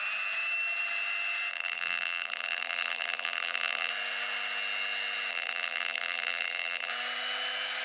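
Tower electric hand mixer running steadily, its beaters whisking cake batter, with a high motor whine; the pitch steps up slightly about seven seconds in.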